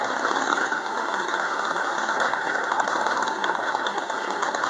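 Motobécane 103 MVL moped's small two-stroke single-cylinder engine running steadily while the moped is ridden slowly.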